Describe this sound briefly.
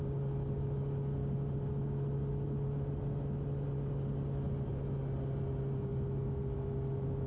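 A 2006 Suzuki GSX-R1000 K6's inline-four engine runs through a full Yoshimura carbon-titanium exhaust while the bike cruises at steady throttle.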